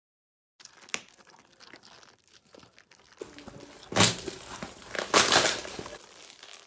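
Thin plastic bag crinkling and tearing as a wrapped package is ripped open, starting about half a second in, with two louder tears about three and a half and five seconds in.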